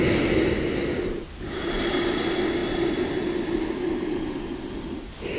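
A woman breathing slowly and faintly: one breath of about two seconds, then a longer one of about three and a half seconds.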